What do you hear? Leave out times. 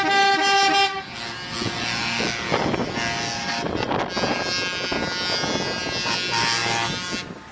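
Trucks driving past with engine and road noise, sounding air horns.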